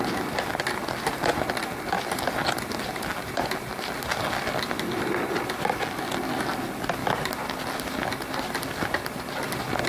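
Knitting needles clicking faintly and irregularly as a row of knit stitches is worked.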